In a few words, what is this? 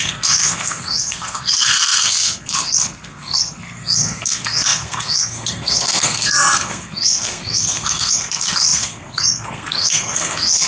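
chirping animal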